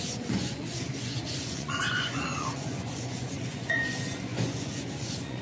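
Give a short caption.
Rubbing and scraping from hand work on a crusher bearing.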